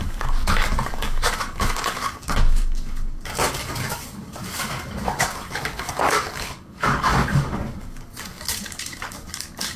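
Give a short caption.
Plastic wrapping and packaging of a sealed hockey card box crinkling and tearing in irregular bursts as the box and its packs are opened by hand.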